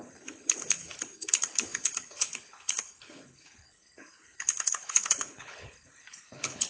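Mechanical keyboard keys being typed on, rapid clicking keystrokes in short bursts with brief pauses between them, and a longer lull about halfway through.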